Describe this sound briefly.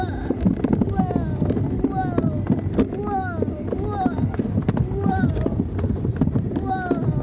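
Alpine slide sled running fast down its track with a continuous clattering rumble.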